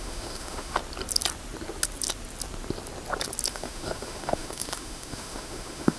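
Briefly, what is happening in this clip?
A person eating noodles close to the microphone, slurping strands into the mouth and chewing.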